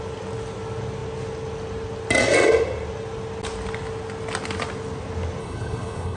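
Glass wok lid lifted off and set down with a short, loud clatter about two seconds in, over a steady hum from the induction cooktop. A few faint light clicks follow.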